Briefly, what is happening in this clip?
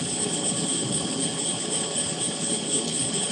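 Late-summer marsh insect chorus: a steady, high, pulsing trill that continues without a break, with fainter steady trills lower in pitch beneath it.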